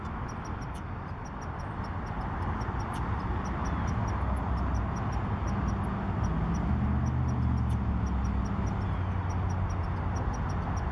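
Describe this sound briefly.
Red squirrel chattering.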